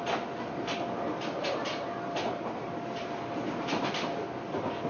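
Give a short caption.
Fukuoka City Subway 1000N-series train running at steady speed, heard inside the carriage: a continuous running rumble with a steady whine, and frequent clicks of the wheels passing over rail joints.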